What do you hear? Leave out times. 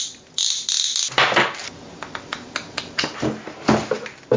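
Unpacking a cardboard box: cardboard and packing material scraping and rustling.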